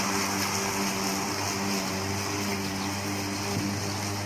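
Greenworks 20-inch 12-amp corded electric lawn mower running steadily while cutting grass: a constant motor hum with the whir of the spinning blade, and one brief click about four seconds in.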